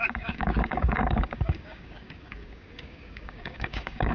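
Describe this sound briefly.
Two bursts of rumbling buffeting and knocks on the camera's microphone.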